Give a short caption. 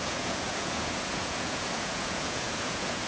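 Steady heavy rush of a tall waterfall crashing onto boulders: an even roar of falling water.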